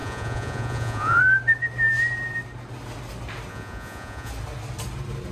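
Paint booth exhaust fan running with a steady hum. About a second in, a short whistle rises in pitch and holds for about a second.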